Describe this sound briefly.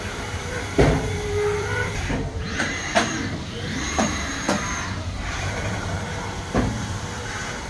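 Haas SL40T CNC lathe cycling through a program over a steady machine hum: sharp clunks as the tool turret moves and locks, and high whines as the axes rapid.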